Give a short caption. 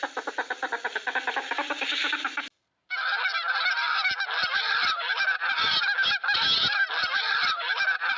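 A rapid, pulsing animal call.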